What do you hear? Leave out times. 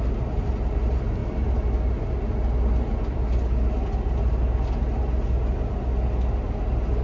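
Cab noise of a Scania Citywide city bus driving at motorway speed: a steady low rumble with road noise that goes on without a break.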